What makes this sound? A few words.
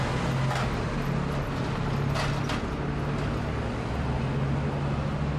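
engine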